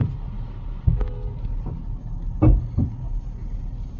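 Thumps of long-handled scrub brushes knocking against the car's body and windshield, heard from inside the cabin over a low steady rumble. There are about five knocks, the loudest a little past halfway.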